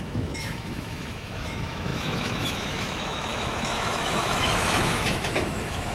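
Tractor-trailer driving past close by, its noise swelling to a peak about five seconds in, followed by a rapid rattling clatter as the trailer goes by.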